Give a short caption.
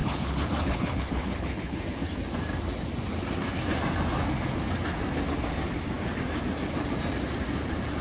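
A freight train's loaded flatcars rolling steadily past close by: the loud, continuous rumble of steel wheels on the rails.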